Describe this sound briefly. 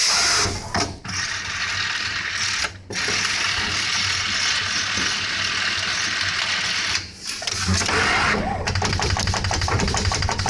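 Automatic through-hole component insertion machine running, a steady fast mechanical clatter.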